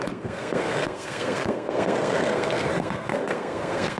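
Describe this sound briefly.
Consumer fireworks going off in a dense run: rapid bangs and crackling reports, with hissing between them and a few brief falling whistles.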